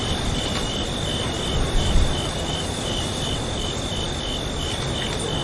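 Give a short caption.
Crickets chirping steadily at night.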